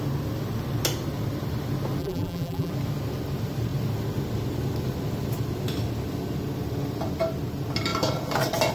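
Cookware and utensils clinking on a gas cooker as fried fish is lifted from a frying pan onto a plate, with one sharp clink about a second in and a cluster of clinks and scrapes near the end, over a steady low rumble.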